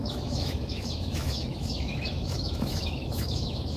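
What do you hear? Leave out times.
Birds chirping over a low outdoor rumble.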